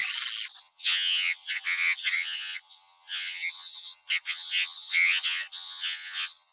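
Swiftlet lure call recording: a near-continuous run of buzzy, chittering swiftlet chirps with thin high steady whistles laid over them, broken by short gaps of a fraction of a second. It is the calling sound played to draw swiftlets in.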